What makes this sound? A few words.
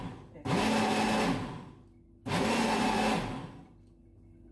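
blender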